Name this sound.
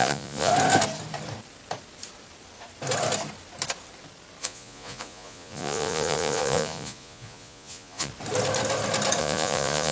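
sewing machine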